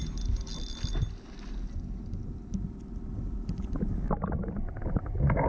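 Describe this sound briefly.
Wind buffeting the microphone over the rush of water beside a moving boat.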